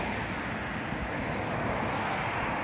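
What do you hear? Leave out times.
Cars passing on a road, their tyre and engine noise swelling and fading.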